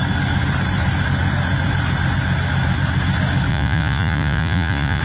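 Heavy tow truck's engine running steadily under load while its boom and cable pull an overturned tanker truck upright.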